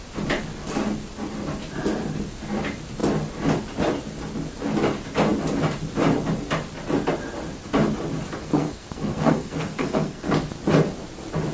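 Irregular short rustles and clicks, a few a second, as a hand handles crystal rhinestone mesh on a paper template, over a faint low hum.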